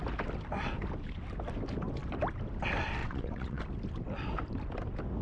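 Wind buffeting the microphone on an anchored fishing kayak, with water sloshing against the hull in a few short bursts.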